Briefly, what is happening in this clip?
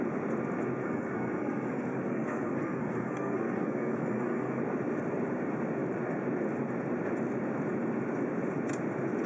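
Steady engine and airflow noise inside the cabin of an Airbus A330 in flight on its arrival descent, heard at a window seat beside the turbofan engine.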